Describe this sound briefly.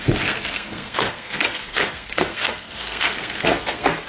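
Bubble wrap and plastic packaging rustling and crackling as it is pulled off metal turbo parts in a cardboard box.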